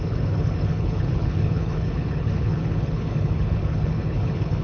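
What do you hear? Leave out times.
Tractor engine running steadily, heard from inside the cab, while the hydraulics slowly raise the folding roller wings.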